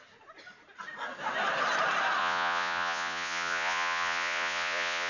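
Studio audience applause breaking out suddenly about a second in and holding steady, after a moment of faint talk.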